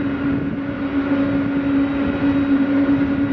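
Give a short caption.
Boeing 777-200's Pratt & Whitney PW4000-series turbofans at low taxi power: a steady jet whine with a low hum as the airliner rolls past.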